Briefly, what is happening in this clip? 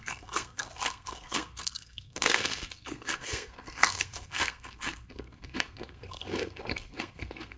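Close-miked eating sounds: a person chewing a Cheetos-crusted corn dog and sauced fried chicken, with irregular crisp crunches throughout.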